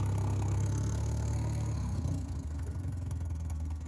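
Antique tractor's spark-ignition engine running as the tractor drives, then throttled back about halfway through, its note dropping lower toward an idle.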